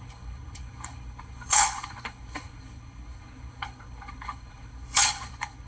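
Two sharp snaps, about three and a half seconds apart, as the small headlight lenses of a Tonka toy bulldozer are pressed one by one into its sheet-steel grille. Faint clicks of handling fall in between.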